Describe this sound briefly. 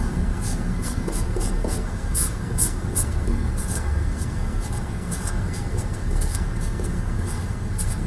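Felt-tip Sharpie marker drawing on paper.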